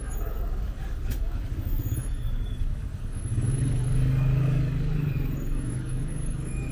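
City street traffic: a steady rumble of cars driving past, swelling about three and a half to four and a half seconds in, with faint voices of people walking by.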